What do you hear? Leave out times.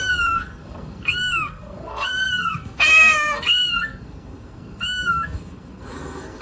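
A tiny orange kitten mewing over and over.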